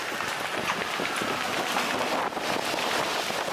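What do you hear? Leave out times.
City street noise: a steady hum of road traffic with pedestrians passing.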